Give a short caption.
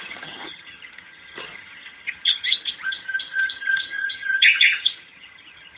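A songbird singing.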